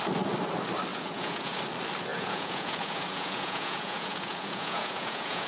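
Torrential thunderstorm rain pelting a car's windshield and roof, heard from inside the car as a steady, loud hiss. There is a brief low thump about half a second in.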